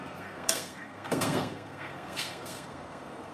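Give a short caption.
Bench vise being worked.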